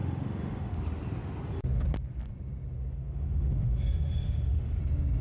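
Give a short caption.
Road traffic.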